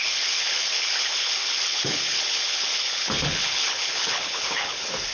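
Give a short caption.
Peas and onion sizzling steadily in a stainless steel saucepan, a constant frying hiss.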